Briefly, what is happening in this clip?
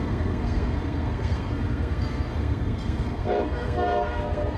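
Passenger cars rolling across a steel truss bridge: a steady low rumble with regular clicking of the wheels over the rail joints.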